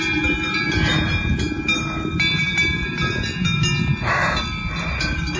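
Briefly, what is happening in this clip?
Several cowbells on grazing cattle ringing irregularly, their different pitches overlapping.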